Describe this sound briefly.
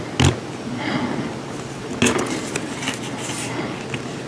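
Plastic pry cards scraping along the seam of a Samsung Galaxy Tab A's case while prying it open. Scattered sharp plastic clicks come from the case seam.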